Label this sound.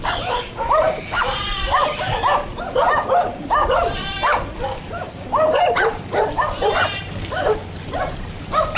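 dog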